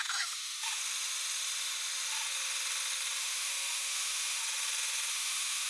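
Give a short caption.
Homemade lathe running while a parting-off tool cuts a ring from a cast aluminium billet.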